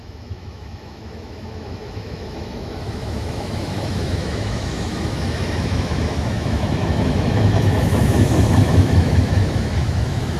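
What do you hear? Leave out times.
RER electric commuter train running through a station at speed.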